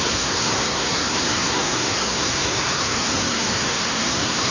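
A tall indoor waterfall pouring down a plant-covered wall: a steady, unbroken rush of falling water.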